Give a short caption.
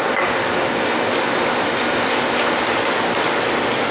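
Egg yolks and powdered sugar being mixed into a thick paste in a bowl: a steady scraping noise.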